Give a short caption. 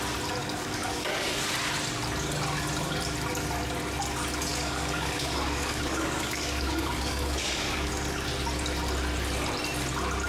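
Aquarium water bubbling and trickling from the aeration and filter over a faint steady hum.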